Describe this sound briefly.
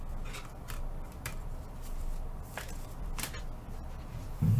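Trading cards being handled and sorted: an irregular scatter of light clicks and snaps as cards are flipped and slid against one another, over a low steady hum.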